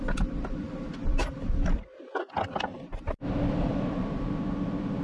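Scattered clicks, knocks and short rattles of steel chain and tools being handled on a metal welding bench. About two thirds in, these give way to a steady low hum of room noise.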